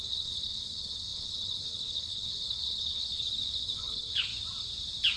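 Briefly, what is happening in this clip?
Steady high-pitched insect trill, with birds calling over it.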